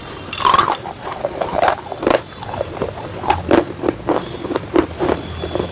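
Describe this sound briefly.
Close-up crunching and chewing of hard baked clay and slate pieces.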